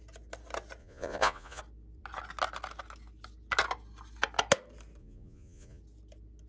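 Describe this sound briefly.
Hands handling slime add-ins and plastic containers.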